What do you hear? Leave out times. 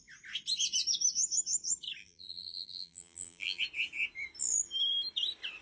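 Hill blue flycatcher (tledekan gunung) singing continuously: a varied run of quick, high whistled phrases and rapid trills with short pauses between them.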